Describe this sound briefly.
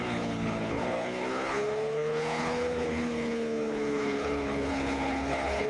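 Alfa Romeo 33 SC 12's 3.0-litre flat-12 racing engine heard from the cockpit.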